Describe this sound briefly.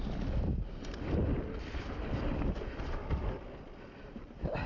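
Wind rushing over the camera microphone while a mountain bike rides a rough trail, with frequent knocks from the bike over bumps.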